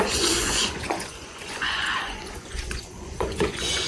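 A spoon stirring and scooping saucy mala hotpot noodles in a bowl: a few light clicks of the spoon against the bowl, with soft wet sounds of the noodles between them.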